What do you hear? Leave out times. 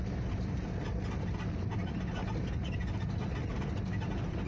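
Vehicle engine running steadily, a constant low hum with no change in pace, from a vehicle moving through a flooded street.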